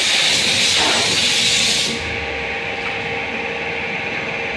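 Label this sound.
spray jet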